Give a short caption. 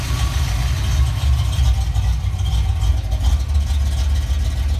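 A 1988 Mustang GT's 5.0-liter (302) small-block Ford V8, running on a newly installed Holley Terminator X fuel injection, idling just after a cold start.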